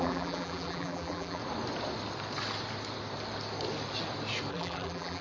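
Steady hiss and rumble of road traffic on the highway bridge overhead, with a low hum, and a few short high squeaks between about two and four and a half seconds in.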